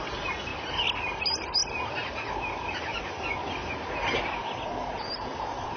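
Scattered high chirping calls over a steady hiss, with a few sharp clicks between a half and one and a half seconds in.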